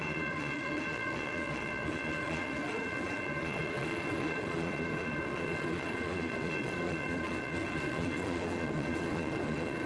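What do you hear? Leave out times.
Freight cars of a passing freight train rolling through a level crossing: a steady rumble and clatter of steel wheels on the rails. A few steady high tones sound above it.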